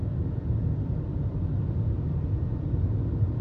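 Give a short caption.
Automatic conveyor car wash heard from inside the car.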